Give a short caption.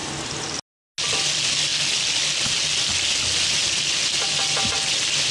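Hamburg steak patties frying in a pan, a steady high sizzle that is briefly interrupted by a short gap.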